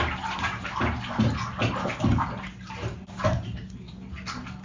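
Plastic wrapping crinkling and scissors snipping as a bath bomb is cut open and unwrapped by hand, in many short irregular crackles. Water sloshes in a bathtub alongside.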